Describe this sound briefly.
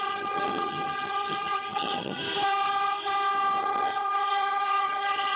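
Car horns sounding together in one long, unbroken chord of steady tones, a celebration cavalcade of honking, with scattered knocks and a few short shouts over it.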